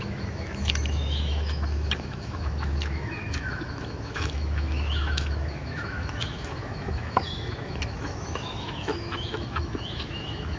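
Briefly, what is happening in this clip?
Many small birds chirping and calling in short, repeated phrases throughout, with scattered sharp clicks and smacks of someone eating with their hands.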